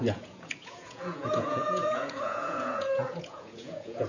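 A rooster crowing once, a long held call of about two seconds starting a little over a second in.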